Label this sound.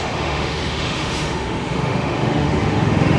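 street traffic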